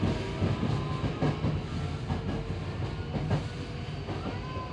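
Yokohama Municipal Subway 3000S train car heard from inside while running: a steady rumble with the wheels knocking over rail joints, often in quick pairs. A short rising whine comes in near the end.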